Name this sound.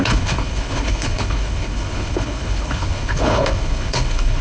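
clicks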